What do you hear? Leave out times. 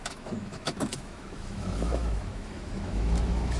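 Toyota Corolla driving, heard from inside the cabin.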